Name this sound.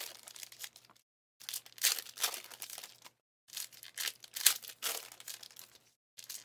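card pack wrapper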